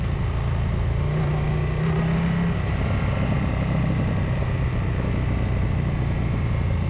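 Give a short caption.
Motor vehicle engine heard from on board, descending a mountain pass. Its revs rise and fall several times over steady road and wind noise.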